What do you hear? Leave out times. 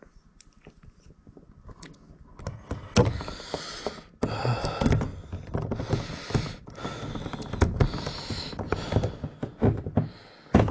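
Toy packaging being handled.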